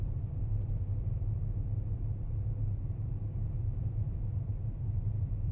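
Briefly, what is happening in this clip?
Steady low rumble of a car travelling at highway speed, heard from inside the cabin.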